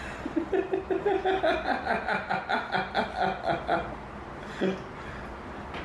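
A person laughing in a quick run of about twenty pitched bursts, about six a second, for some three seconds, then one more short burst about a second later.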